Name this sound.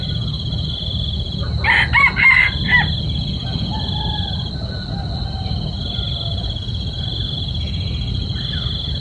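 rooster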